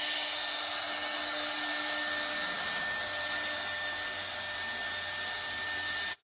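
CNC wood router spindle running and cutting wood: a steady high whine over a loud hiss, stopping abruptly near the end.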